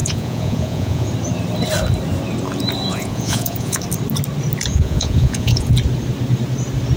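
A small dog faintly chewing and smacking on a food treat: scattered soft clicks.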